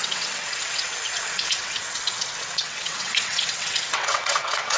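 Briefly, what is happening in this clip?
Water from a garden hose splashing over a pair of disc brake pads held in the palm and onto wet concrete: the pads are being rinsed of soap and brake-contaminating oil.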